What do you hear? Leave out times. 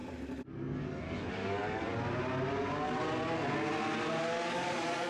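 Racing superbike engine on track under hard acceleration.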